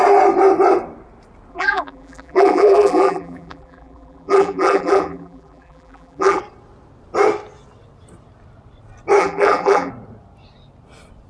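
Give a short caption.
A big dog barking repeatedly in runs of one to four barks, with short pauses between the runs.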